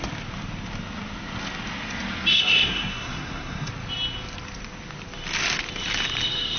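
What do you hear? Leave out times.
Plastic sheeting and tape rustling and crinkling as a floor mat is pressed into a car's rear footwell.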